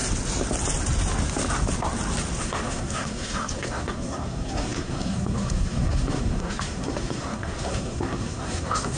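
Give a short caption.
A Rocky Mountain Horse's hooves stepping onto and across a large boulder: irregular knocks and clops of hoof on rock, spread through the whole stretch.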